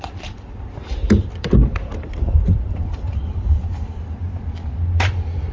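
Volkswagen ID.4's front door being unlatched and swung open: a click and a loud thunk about two seconds in, then a lighter click near the end, over a low rumble.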